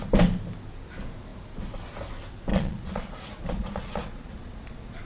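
Marker pen writing on a whiteboard: a run of short, irregular strokes as letters are drawn.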